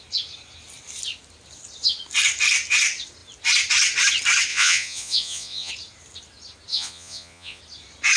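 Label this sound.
magpie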